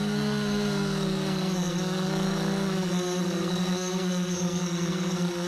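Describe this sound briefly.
Multicopter drone's electric motors and propellers humming steadily while it hovers, the pitch wavering slightly up and down as it holds position.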